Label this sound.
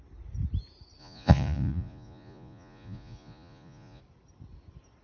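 ball kick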